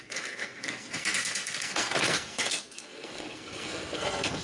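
A quick run of light clicks and clattering knocks for about three seconds, then softer rustling.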